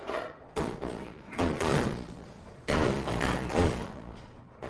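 A 1965 Mustang's hood being lowered and set down onto the front end in a test fit: a series of thumps and knocks, the loudest just under two seconds in, then a cluster of knocks around three to four seconds.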